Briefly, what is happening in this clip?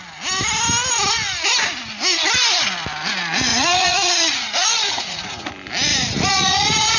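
Reds R5T nitro engine in a Losi 8ight-T 3.0 truggy revving up and easing off over and over as it is driven around the track.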